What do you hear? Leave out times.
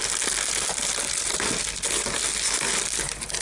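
Plastic courier mailer bag crinkling and tearing as it is ripped open by hand.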